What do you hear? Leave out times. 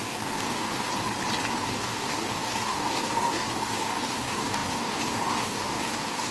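Indoor fountain jets spraying and splashing into a shallow pool, a steady rush of water.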